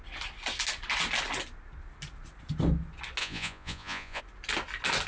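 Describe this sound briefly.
Gloved hands handling a foil card-pack wrapper and hard plastic card cases.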